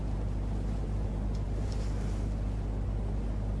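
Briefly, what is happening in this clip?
A steady low hum runs throughout.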